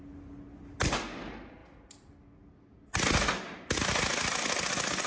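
Integrally suppressed SIG MPX 9mm carbine firing full auto in three bursts: a short one about a second in, another about three seconds in, and a longer one right after it. Each burst leaves a reverberant tail.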